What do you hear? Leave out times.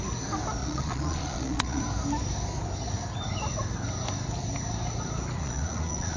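Outdoor ambience.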